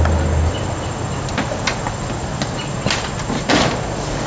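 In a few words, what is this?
door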